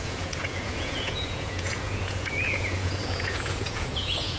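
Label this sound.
bird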